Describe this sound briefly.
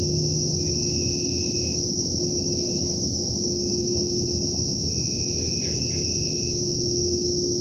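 Steady, high-pitched insect chorus over a constant low industrial machinery hum with a steady droning tone.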